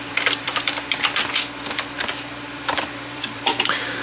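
Typing on a computer keyboard: irregular keystrokes, thinning out near the end, over a faint steady low hum.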